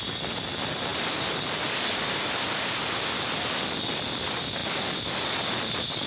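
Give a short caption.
Electric angle grinder cutting into masonry, a loud steady grinding noise with a high whine.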